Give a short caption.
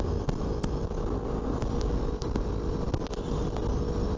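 Yamaha YZF-R1M's crossplane inline-four, with an Akrapovic full exhaust system, heard from the rider's seat while accelerating.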